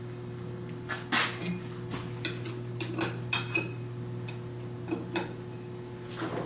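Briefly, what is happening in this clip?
Steel Allen wrenches clinking and clicking against the alignment fixture's steel plate and socket-head bolts as the plate is tightened on the lathe. It is a dozen or so short, irregular metal clinks over a steady low hum.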